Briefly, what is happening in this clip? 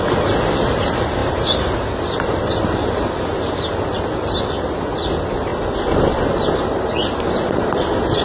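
Small birds chirping over a breezy outdoor background.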